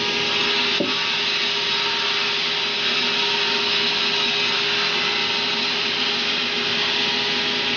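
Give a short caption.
Vertical band sawmill running steadily as it rips a log of terap, a fibrous timber, lengthwise: a constant machine hum under the hiss of the blade in the wood. A few short knocks come from the timber being handled.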